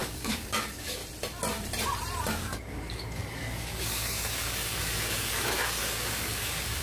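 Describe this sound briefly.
Ground meat sizzling as it fries in a wok, with a metal ladle scraping and clanking against the pan in quick runs of strokes as it is stirred.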